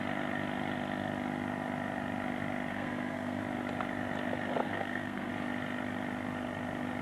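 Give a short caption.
An engine running at a steady idle, a constant-pitched drone that doesn't change, with a couple of faint knocks.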